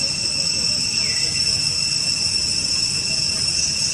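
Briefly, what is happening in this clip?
Insects droning steadily: a continuous shrill, even tone that does not change. Now and then a short falling chirp sounds over it.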